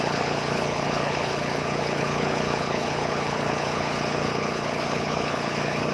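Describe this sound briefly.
Petrol engine of a homemade band sawmill running steadily under load while the band blade cuts along a red box log.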